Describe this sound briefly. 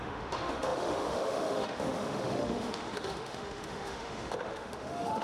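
Skateboard wheels rolling on pavement, with a few sharp clacks of the board as the rider hits a low ledge and comes back down.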